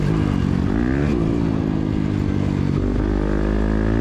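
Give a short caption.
Yamaha YZ250F single-cylinder four-stroke motocross engine, heard from on board the bike.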